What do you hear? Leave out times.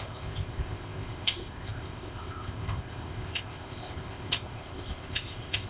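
Close-miked eating sounds.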